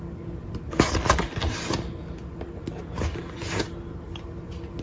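Photo book pages being turned: two soft paper rustles, about a second in and again about three seconds in, over a faint steady hum.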